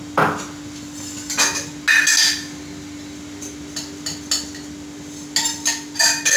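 Steel kitchen containers and utensils clinking and knocking as they are handled, in several short clatters, the loudest a little over one and a half seconds in and again near the end. A steady low hum runs underneath.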